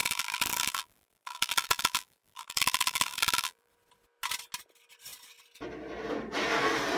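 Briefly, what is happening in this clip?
Body hammer striking the bare steel front fender of a 1960 Pontiac against a dolly in quick runs of light blows, the sheet metal ringing, to work out a low spot and crease.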